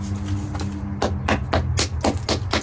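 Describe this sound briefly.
A small hand stone tapping along the edge of a hornstone (chert) biface held on a leather pad.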